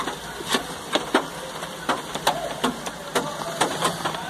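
Raindrops tapping irregularly, a few sharp ticks a second, over a faint low hum.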